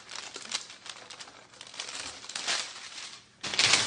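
Parchment paper crinkling and rustling as roasted corn slides off it into a glass bowl. About three and a half seconds in, a louder rustle follows: a wooden spoon scraping the last bits across the parchment on a baking sheet.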